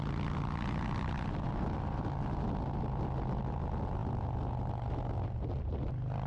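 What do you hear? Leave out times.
Harley-Davidson Road Glide's V-twin engine running at road speed. The engine note falls and climbs again a few times as the bike slows and picks up speed.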